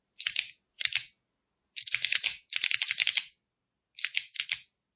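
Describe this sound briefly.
Black retractable ballpoint pen's push-button clicked repeatedly under the thumb: sharp, bright clicks in pairs and quick runs of several, with short pauses between groups.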